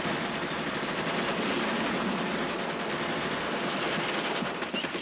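Sustained rapid machine-gun fire from a war-film battle soundtrack, a dense rattle of shots that thins out near the end.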